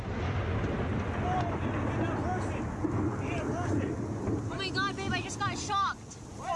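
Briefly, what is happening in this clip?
A close lightning strike.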